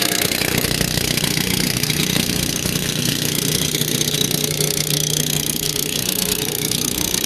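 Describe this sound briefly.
Predator 301cc single-cylinder four-stroke engine running steadily at speed, driving a Little Wonder walk-behind blower's fan, with a loud rush of air blowing leaves. The tone of the engine and air shifts a few times but never drops out.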